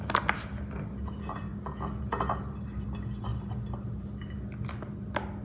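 Scattered light clicks and taps of fingers and nails against a ceramic plate and a clear plastic food box as grated mozzarella is scooped across by hand, over a faint steady low hum.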